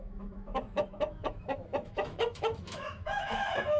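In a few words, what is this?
chicken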